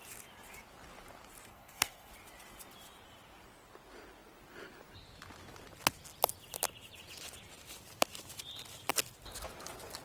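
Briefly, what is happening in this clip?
Scattered sharp snaps and crackles of plant stems and twigs being handled on the forest floor, over a low outdoor hiss.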